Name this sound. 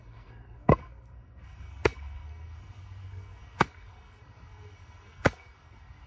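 axe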